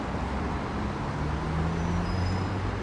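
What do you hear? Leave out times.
Steady rush of a shallow river flowing along its bank.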